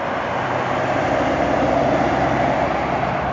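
Bentley Mulsanne Speed driving past: a steady rush of tyre and road noise that swells a little and then eases off.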